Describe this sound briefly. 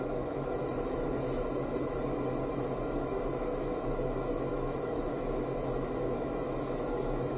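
Indoor skydiving wind tunnel running at flight speed: a steady, loud rush of air from the tunnel's fans, with several steady hums running through it.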